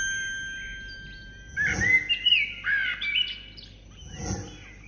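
A chime rings once and fades out over about two seconds. Then short, quick bird chirps come in two clusters, each joined by a soft swish.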